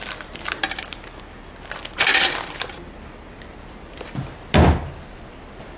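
Plastic party supplies being handled in a wooden drawer: light clicks, then a brief crinkly rustle of plastic about two seconds in. Near the end a single solid thump as the wooden drawer is pushed shut.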